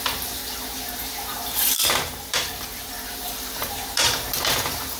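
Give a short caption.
Nom kong, Cambodian glutinous-rice ring donuts, deep-frying in oil in a wok: a steady faint sizzle.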